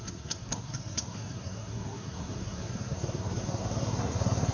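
An engine running with a fast, even pulse, growing steadily louder as it draws near. A few sharp clicks in the first second or so.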